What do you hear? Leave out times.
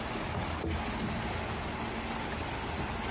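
Dye bath water sloshing and churning in a large plastic bin as a long wooden pole stirs it.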